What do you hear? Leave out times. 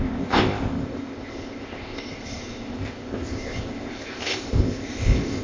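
Electric tram approaching at low speed and drawing in alongside the platform, its running noise on the rails and its motor hum growing steadily louder as it comes close.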